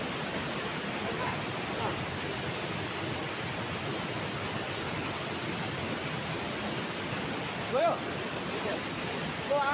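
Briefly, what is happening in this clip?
Steady, loud rush of a rocky mountain stream running over stones.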